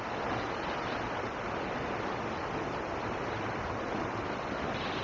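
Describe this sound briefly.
Steady rush of river water pouring over a weir into the pool below, an even noise without let-up.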